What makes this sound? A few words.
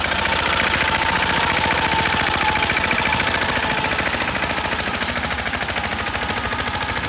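tractor engine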